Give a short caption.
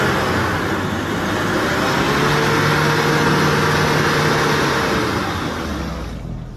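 An SUV stuck in deep mud.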